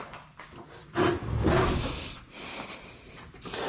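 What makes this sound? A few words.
handling noise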